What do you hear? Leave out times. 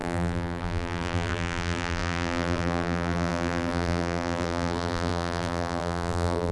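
Storm surf on the Black Sea, breaking and washing up over a pebble beach in a steady, unbroken rush. Wind buffets the microphone throughout.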